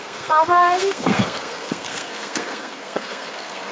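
A short spoken word about half a second in, then quiet outdoor ambience with faint scattered clicks and rustles of footsteps on a forest path.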